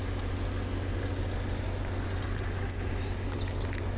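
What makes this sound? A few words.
bird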